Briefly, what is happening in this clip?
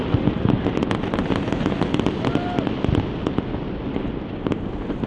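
Fireworks display going off continuously: many rapid crackling bangs and pops layered over one another, with a crowd's voices underneath.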